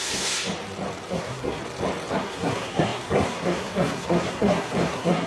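Steam locomotive working hard under load. Its exhaust chuffs in an even rhythm of about three beats a second, after a short hiss of steam at the start.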